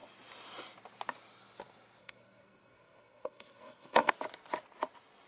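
Fingers handling a small sensor taken off the engine, close to the microphone: light rubbing and scattered small clicks, with a quick run of louder clicks a little past the middle.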